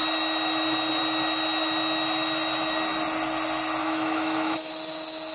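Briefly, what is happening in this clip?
CNC router's HSD electrospindle running at speed with a steady high whine while drilling into a PVC plate.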